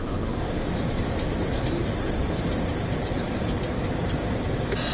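Steady rush of airflow and engine noise inside a Boeing 737-400 cockpit on approach. Near the end a repeating high alert tone starts sounding: the autopilot disconnect warning.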